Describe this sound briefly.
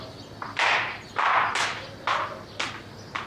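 Hard-soled footsteps on a stone floor.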